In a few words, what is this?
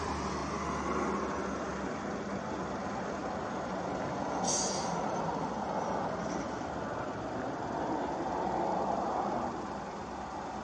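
train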